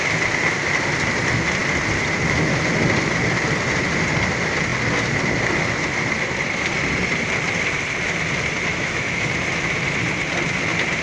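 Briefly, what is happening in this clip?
Torrential rain pouring steadily in an even, unbroken hiss, with a low rumble of thunder underneath.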